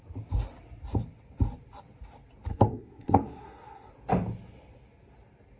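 Chicken pieces being tossed in flour in a ceramic bowl on a wooden board: a string of knocks and thumps as the pieces and the bowl knock about, a few with a short ring, stopping about four seconds in.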